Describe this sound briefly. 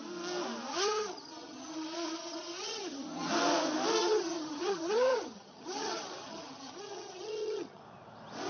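Racing quadcopter motors and propellers whining in flight, the pitch rising and falling over and over with the throttle. Under it is a drone that the pilot cannot place; he asks whether a screw has not been tightened yet.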